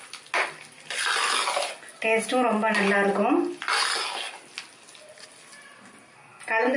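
Spoon stirring thick sambar rice in a stainless steel pressure cooker, with scraping through the rice and a couple of sharp clinks against the pot.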